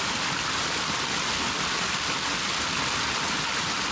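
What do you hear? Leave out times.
Rushing water of a rocky mountain stream fed by a cliffside cascade.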